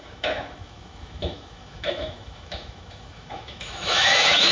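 A few faint, spaced clicks, then about four seconds in a cordless drill starts up and runs steadily, driving a screw into a wooden bed part.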